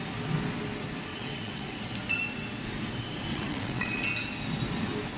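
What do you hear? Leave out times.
Steady low machine-shop rumble, with sharp metallic clinks of steel tools against a large lathe's chuck.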